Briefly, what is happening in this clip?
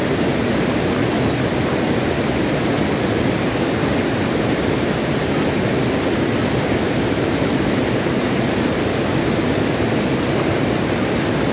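Shallow stream rushing steadily over rocks and gravel, an even, unbroken water noise.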